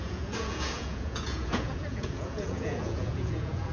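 Busy street-food stall ambience: a steady low hum under indistinct customer voices, with a few sharp clicks and clatters of cooking utensils on the griddle in the first half.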